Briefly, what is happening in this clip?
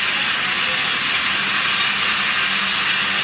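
Single-phase concrete floor grinder running steadily as it grinds a concrete floor, with a vacuum hose drawing off the dust: an even, hiss-like whir with a faint low hum underneath.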